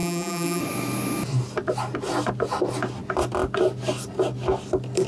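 A faint steady whine and hiss from the air-hose nozzle cleaning the Xbox Series X fan stops about a second in. A run of irregular clicks, taps and rubbing follows as hands handle the console's plastic casing.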